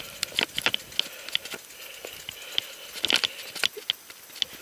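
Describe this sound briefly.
Mountain bike riding over a rough dirt trail, heard from a helmet-mounted camera: irregular sharp clicks, knocks and rattles as the bike and camera jolt over bumps.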